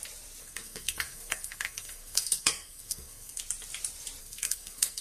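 Hot oil sizzling and crackling in a frying pan around milk-and-egg-soaked bread slices (torrijas) as they fry, with many sharp pops and occasional clicks of metal tongs against the pan.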